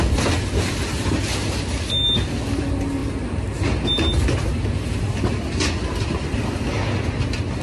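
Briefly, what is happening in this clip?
Cardboard parcels being pulled down and tossed while a trailer is unloaded: a string of irregular knocks and thuds over a steady low machine rumble.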